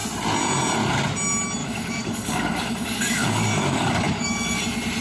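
Heavily loaded Ashok Leyland truck backing up after failing to take a steep hairpin bend in one go: its reverse alarm beeps over and over above the diesel engine, which rises and falls as the driver works it.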